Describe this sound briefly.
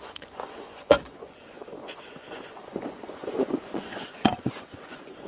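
Split firewood logs knocking as they are tossed into a wood boiler's firebox.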